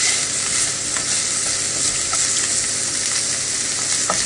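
Asparagus, onion and garlic sizzling gently in olive oil in a nonstick frying pan over a low flame, with a few light taps and scrapes of a wooden spatula as they are stirred.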